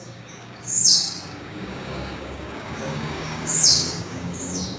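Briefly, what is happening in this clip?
Blue-black grassquit (tiziu) singing.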